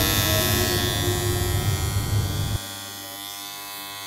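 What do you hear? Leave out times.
Electric hair clippers buzzing steadily.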